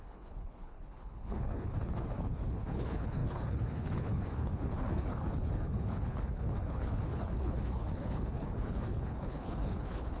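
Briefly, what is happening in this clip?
Wind buffeting the microphone, heavy and low.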